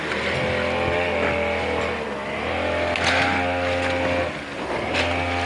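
A small engine running at a steady speed, its hum dipping briefly about two and four and a half seconds in, with a few sharp clicks over it.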